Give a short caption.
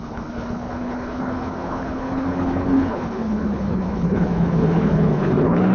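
Racing car engine running at high revs and growing louder.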